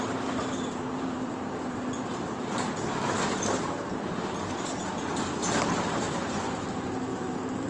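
Ride noise inside a city bus: steady engine and road noise with a low hum, broken by sharp rattles or knocks about two and a half, three and a half and five and a half seconds in. The engine note begins to rise near the end.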